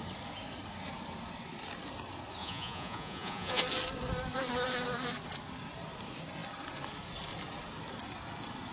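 A flying insect buzzing close past the microphone for about two seconds, a wavering hum, with a sharp tap near its start.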